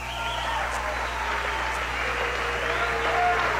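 Crowd applauding a fighter's introduction, a steady patter of clapping with a few voices calling out over it.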